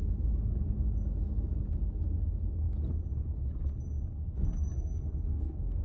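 A car's engine and road noise heard from inside the cabin: a steady low rumble, with a few clicks and rattles about halfway through.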